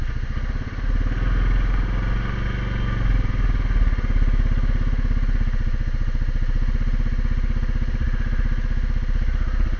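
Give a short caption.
Honda Rubicon ATV's single-cylinder engine running under way.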